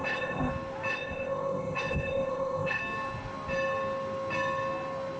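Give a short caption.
Norfolk & Western 4-8-0 steam locomotive No. 475 working close by.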